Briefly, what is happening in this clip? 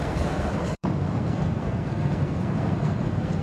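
Steady low rumble on a cruise ship's open deck: the ship's machinery running, with wind on the microphone.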